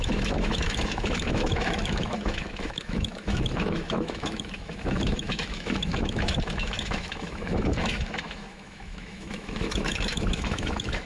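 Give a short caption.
Mountain bike riding down a bumpy dirt trail, picked up by a handlebar-mounted camera.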